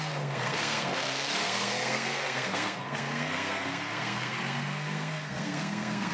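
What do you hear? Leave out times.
Chevrolet Camaro doing donuts: its engine revving up and down over and over while the rear tires screech and spin on the pavement.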